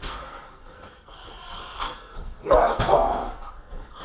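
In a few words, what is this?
heavy bag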